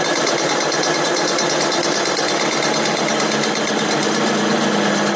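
A power tool running with a fast, even rattle of repeated strokes, several a second.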